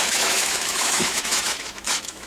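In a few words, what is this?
packing paper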